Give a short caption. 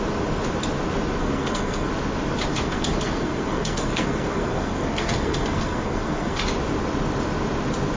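Scattered light, irregular clicks and ticks from hands working with yarn and fabric on a craft project, over a steady low room hum.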